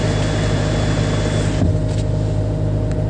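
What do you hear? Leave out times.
Steady cabin hum of a 2022 Range Rover Evoque standing with its 2-litre engine idling and the climate fan blowing.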